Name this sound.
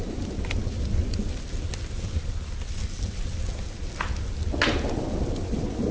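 thunderstorm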